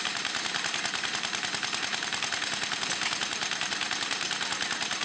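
Small antique air-cooled single-cylinder engine running, its exhaust popping in a rapid, even rhythm many times a second without skipping.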